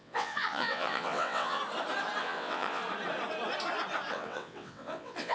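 Audience laughing. The laughter breaks out suddenly just after the start and dies down near the end.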